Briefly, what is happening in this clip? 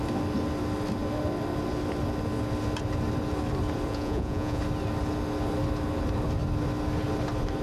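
Steady low rumble with a constant hum running under it.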